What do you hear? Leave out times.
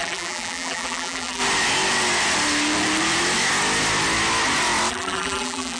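Holden van's engine held at high revs in a burnout, the revs rising and falling again and again, with the spinning tyres screeching steadily.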